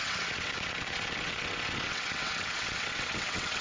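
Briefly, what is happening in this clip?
DeWalt DCF850 compact impact driver, converted to an impact wrench with a swapped-in anvil, hammering continuously on a bolt in a torque tester.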